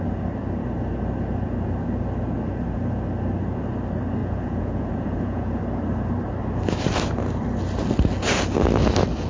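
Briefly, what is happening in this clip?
Steady low background hum with faint steady tones, like a fan or appliance running.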